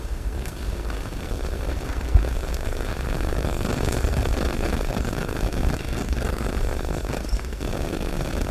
Morasko nature reserve - interference
(binaural) in this spot of the forest the recorder picks up interference of unknown source (most likely phone network). moving a few steps towards any direction and it fades out. There are other spots like that in the forest but it doesn't get so strong. For reference my cell phone was turned off so it shouldn't be cause. (sony d50 + luhd PM-01binaural)
Poznań, Poland, February 2018